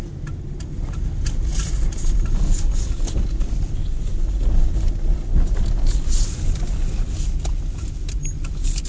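Steady low rumble of road and engine noise inside a moving car, with a few faint clicks over it.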